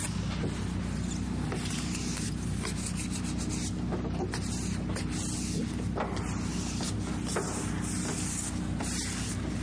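Hands rubbing and smoothing adhesive camouflage vinyl film over a truck hood: a continuous scratchy rubbing and rustling of the sheet with many small irregular scuffs, over a steady low hum.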